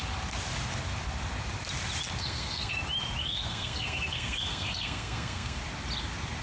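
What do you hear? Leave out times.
Small birds chirping in short repeated bursts over a steady low background rumble.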